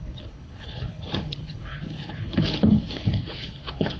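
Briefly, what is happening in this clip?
Hands working a Renault Kwid's rubber door seal and plastic sill trim while routing a wire under them: irregular rustling and scraping with small clicks and knocks.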